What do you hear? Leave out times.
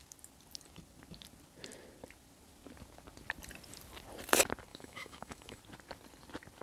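Close-miked eating sounds of soft white beans in tomato sauce being chewed, with wet mouth clicks and smacks throughout.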